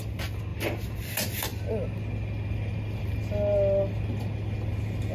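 A few sharp clicks, about a half and one and a half seconds in, from a metal tape measure as its hook is tried on the end of a wooden farm wagon and slips off. They sit over a steady low hum, with a brief vocal sound in the middle.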